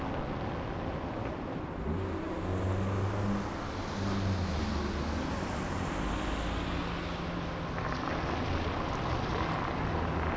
Berlin: Vermessungspunkt Maybachufer / Bürknerstraße - Klangvermessung Kreuzkölln ::: 24.12.2011 ::: 15:04